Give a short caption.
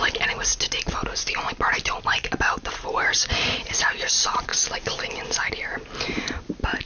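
A woman whispering close to the microphone.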